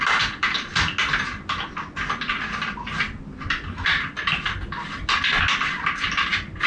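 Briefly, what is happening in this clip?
Rapid, irregular small metallic clicks and scrapes of bolts being threaded and turned into a paramotor's propeller hub, with a couple of short pauses.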